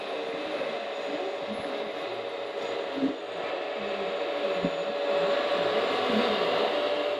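Radio-controlled scale tractor pulling a loaded flatbed trailer: its electric drive motor and gears whir with a steady whine, getting louder in the second half as it comes closer. A couple of short knocks about three and four and a half seconds in.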